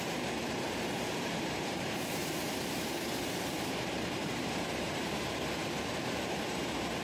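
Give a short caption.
Bottle conveyor and tunnel spray sterilizer running: a steady loud mix of machine noise and water spraying onto the bottles, with a few brief hissier surges.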